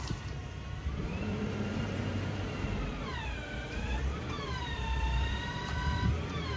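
Engine of a Hangcha 5-tonne LPG forklift with a Kubota engine running as the forklift drives slowly forward, a steady low rumble. Repeated high whines slide down in pitch from about halfway through.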